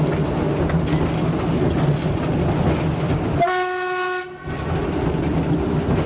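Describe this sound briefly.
Train running over jointed track and points, heard from the front cab: a steady rumble and wheel-on-rail noise with faint rail-joint clicks.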